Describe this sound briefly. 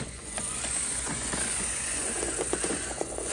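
Basher Rocksta 1/24-scale mini rock crawler's electric motor and gears running with a steady high whine while crawling, with scattered knocks of the tyres and chassis on rock.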